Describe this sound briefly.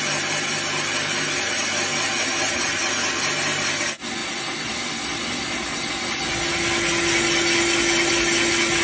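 Portable cylinder boring machine running steadily as its cutter bores a cylinder of the Citroën Saxo VTS engine block out to oversize for larger pistons.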